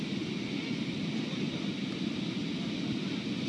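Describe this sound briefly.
Steady cabin noise inside an Airbus A330-300 airliner in flight on approach: the low, even rumble of the jet engines and airflow over the fuselage, with a fainter hiss above it.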